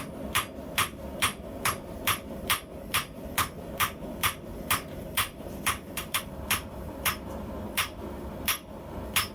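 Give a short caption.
Hand hammer forging an orange-hot H13 steel punch blank on an anvil: one lone blow.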